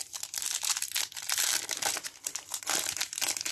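Foil wrapper of a Bowman University Chrome trading card pack crinkling and crackling as it is handled and opened, with a few louder snaps among a dense run of crackles.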